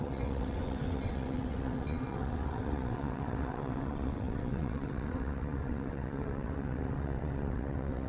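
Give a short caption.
Metra commuter train of stainless-steel bilevel gallery cars rolling slowly past on the yard tracks below, a steady rumble of wheels on rail with a held hum and some wheel squeal.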